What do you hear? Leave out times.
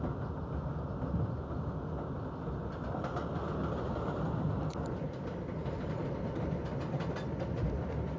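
New York City R62A subway car running at speed on elevated track: steady wheel-and-rail running noise.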